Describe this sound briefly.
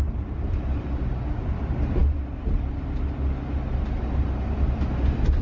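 Motorhome driving in town: steady low engine and road rumble heard inside the cab.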